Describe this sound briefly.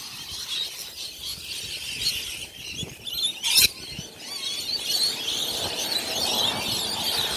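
Footsteps and handling of a phone while walking.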